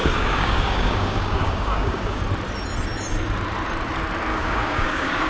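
Steady vehicle noise, a low rumble with a hiss that swells and fades. A horn starts to sound right at the end.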